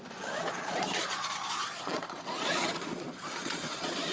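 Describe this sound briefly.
Team Magic E6 Trooper 1/8-scale electric RC monster truck driving over dirt, its motor whine rising and falling with the throttle over tyre noise on the loose ground. A few sharp knocks come at intervals, the truck landing or hitting the ground.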